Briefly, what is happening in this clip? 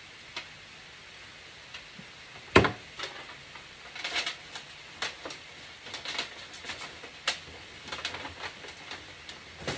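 A thin aluminum sheet crinkling and clicking as it is handled and pressed around a cone-shaped tree form.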